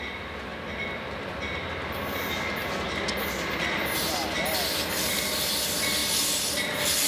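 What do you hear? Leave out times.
Amtrak passenger train led by a GE Genesis diesel locomotive approaching and rolling in past the platform, growing steadily louder as engine and wheel noise build.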